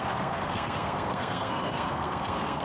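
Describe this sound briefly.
Hoofbeats of a horse loping under a rider on soft arena dirt.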